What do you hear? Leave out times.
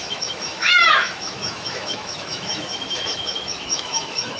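Birds chirping outdoors.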